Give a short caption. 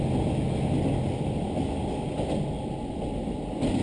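Interior running noise of a diesel local train (KiHa 40 railcar): a steady engine note under wheel and track rumble, with a few sharp knocks from the wheels.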